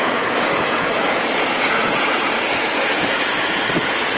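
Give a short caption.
Steady outdoor background noise.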